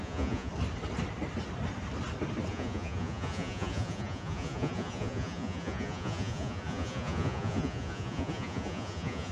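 Freight train wagons rolling steadily past: a continuous rumble of steel wheels on rail, with scattered clicks over the rail joints.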